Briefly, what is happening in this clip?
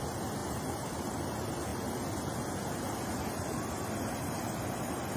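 Water from an overflowing reservoir rushing steadily over its spillway, a constant even roar of falling water.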